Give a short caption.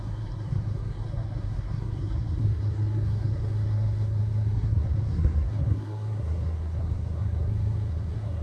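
Jaguar XKR's 5.0-litre supercharged V8 idling steadily through its quad exhaust pipes.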